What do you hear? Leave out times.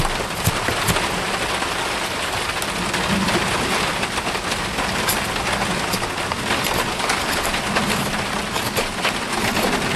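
Steady heavy rain, with scattered sharp ticks throughout. Under it, a knife blade shaves curls off a soft, dry wood spatula blank.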